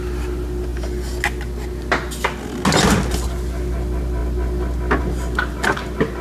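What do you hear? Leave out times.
LG French-door refrigerator, its ice maker switched off, running with a steady low hum. Over the hum come irregular sharp clicks and knocks.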